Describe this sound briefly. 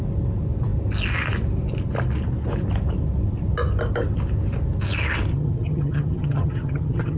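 A mouthful of red wine being slurped, with air drawn through it to aerate it on the palate.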